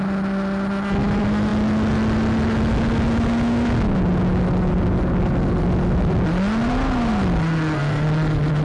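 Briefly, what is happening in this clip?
Yamaha FZ1's inline-four engine pulling at a steady speed under heavy wind rush on the microphone.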